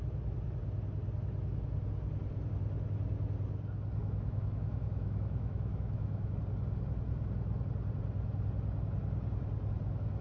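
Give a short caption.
Steady low rumble of a Kenworth T680 semi truck cruising at highway speed, engine and road noise as heard inside the cab.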